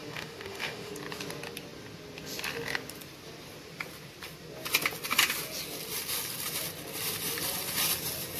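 Thin plastic packaging bag crinkling and rustling in short spells, with scattered clicks of the hard plastic car phone mount being handled.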